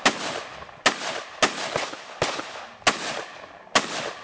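Semi-automatic rifle fired six times at a steady pace, roughly one shot every 0.7 seconds, each sharp crack trailing off in a short echo.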